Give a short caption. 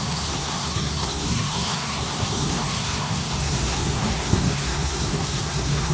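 Fountain jets splashing into a basin: an even rushing of water, with a steady low hum underneath.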